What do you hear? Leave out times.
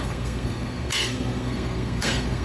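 Metal clinks and clicks as the flange nuts and steel header pipe of a racing exhaust are handled and threaded onto the exhaust studs of an Italika 150cc motorcycle engine.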